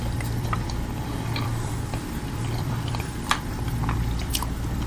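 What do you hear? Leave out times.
Close-miked chewing and mouth sounds of someone eating haneeth meat and kabsa rice by hand.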